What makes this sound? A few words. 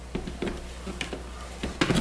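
stand mixer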